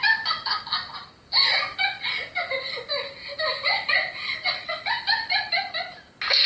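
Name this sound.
laughter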